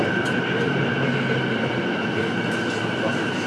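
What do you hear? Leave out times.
Running sound heard aboard a JR East E233 series electric train motor car, MoHa E233-7406: steady rumble of wheels on rail under the traction motors' whine, which falls in pitch as the train slows.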